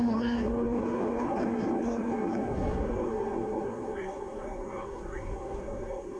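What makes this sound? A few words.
race car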